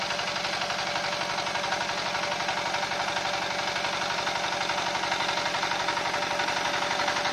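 Buffalo BFDE-130 walk-behind tractor's 13 hp single-cylinder, water-cooled diesel engine running steadily with a rapid, even chugging beat as the machine is driven.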